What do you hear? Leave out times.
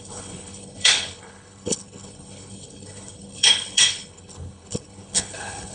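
Metal spoon clinking against ceramic dishes while serving peas: about seven sharp separate clinks.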